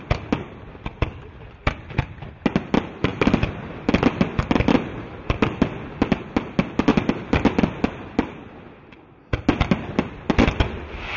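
Aerial fireworks shells bursting in rapid succession, many sharp bangs, several a second and often overlapping. The bangs pause briefly about three quarters through, then start again, with a short hissing crackle near the end.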